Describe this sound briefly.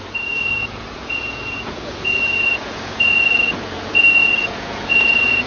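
Fire engine backing up.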